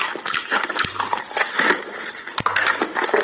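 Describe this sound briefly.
Layered mixed-berry ice being bitten and chewed: a dense, unbroken run of crunching and crackling as the frozen block breaks up between the teeth.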